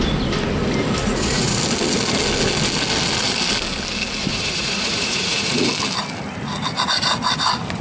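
A steady hiss that eases off about three and a half seconds in, then near the end a quick run of short scraping strokes: cutlery scraping and sawing against a metal plate as food is cut.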